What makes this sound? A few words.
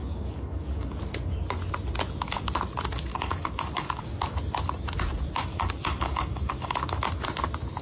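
cat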